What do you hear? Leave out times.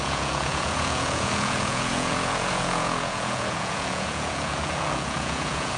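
Propeller aircraft engine running steadily at low taxiing power, a low throbbing note under a haze of propeller and exhaust noise.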